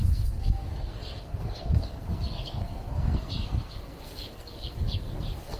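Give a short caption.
Small birds chirping in short repeated calls, with a few low thumps.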